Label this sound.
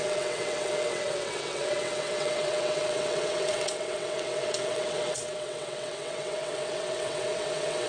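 cooling fan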